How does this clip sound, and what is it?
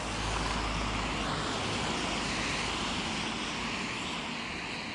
Sound effects > Vehicles
Car driving 8
drive, engine, road, hervanta, car, outdoor, tampere